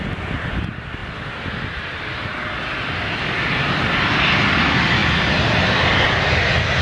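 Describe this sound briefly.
Embraer 195 twin-turbofan airliner on landing approach flying low overhead.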